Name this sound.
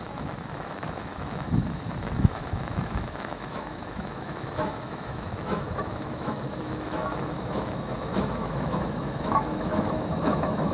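steam locomotive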